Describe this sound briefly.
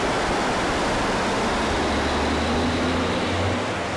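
Floodwater splashing and rushing as vehicles drive through it: a loud, steady wash of noise.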